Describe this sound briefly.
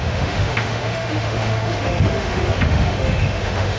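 A steady low hum runs under faint, indistinct voices, with a few light clicks.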